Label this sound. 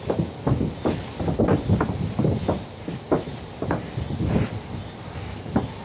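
roof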